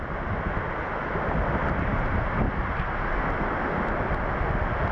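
Munduk waterfall pouring into its plunge pool: a steady, loud rushing of falling water.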